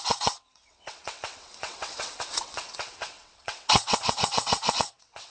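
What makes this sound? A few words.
airsoft rifle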